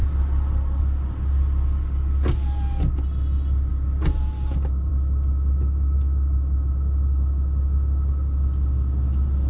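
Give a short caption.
Porsche flat-six engine idling steadily, heard from inside the cabin.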